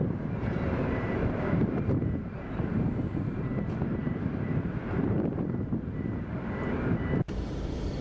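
Steady mechanical drone of the ro-ro car ferry Isle of Arran's engines as she lies at the terminal with her bow open, with a faint high whine on and off above it. It breaks off briefly near the end.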